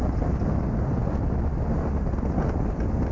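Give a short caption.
Steady underbody rumble of a Nissan GQ Patrol rolling along a limestone road: tyre and chassis noise with faint scattered rattles, which the owner puts down to plenty of loose parts underneath.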